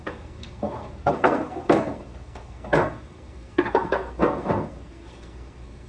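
Hard plastic trim parts of a 2010 Ford Taurus SHO front bumper cover and grille bracket knocking and clicking as they are handled and pressed into place: irregular clusters of sharp clacks, the sharpest about three seconds in.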